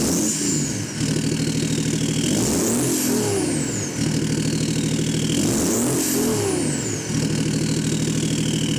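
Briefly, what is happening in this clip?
BMW E39 530d's 3.0-litre M57 inline-six turbodiesel, fitted with a downpipe and a straight-through exhaust without mufflers, starts cold and idles steadily.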